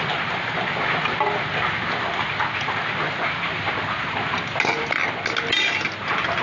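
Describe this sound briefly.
Heavy rain falling steadily.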